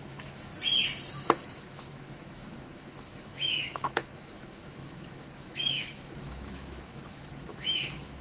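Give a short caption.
Bully kutta (Indian mastiff) puppy gnawing a hard chew bone, with two sharp clicks of teeth on the bone.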